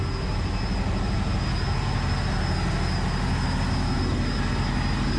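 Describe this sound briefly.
A shrimp boat's engine running steadily on board: a loud, even low drone with a broad rushing noise over it and a faint high whine.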